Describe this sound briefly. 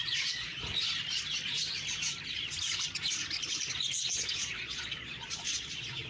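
A small flock of budgerigars chirping and warbling without pause, many quick notes overlapping.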